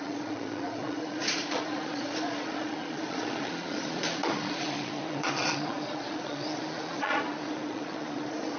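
A ladle clinking against a stainless steel pot and glass dessert cups while a thick strawberry cream mixture is ladled out: two soft taps, then three sharp clinks about a second and then two seconds apart, over a steady low hum.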